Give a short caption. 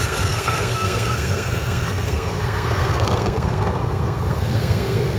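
Small electric motors and gears of RC scale crawler trucks whining in wavering tones as they drive past, over a steady low rumble of wind on the microphone.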